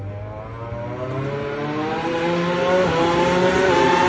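A racing engine at speed, its pitch climbing steadily as it draws nearer and grows louder.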